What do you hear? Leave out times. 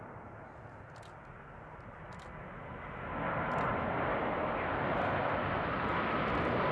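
Jet noise from a RwandAir Airbus A330-300 with Rolls-Royce Trent 700 engines on landing approach with its gear down.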